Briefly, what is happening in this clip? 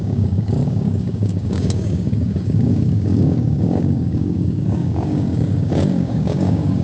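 Underbone motorcycle engines running steadily, with scattered sharp clicks and knocks over the engine sound.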